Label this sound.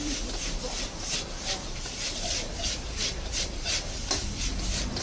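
wok spatula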